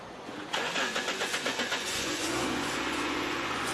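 A car engine being cranked by its starter, a fast chugging for about a second and a half, then catching and settling into a steady idle.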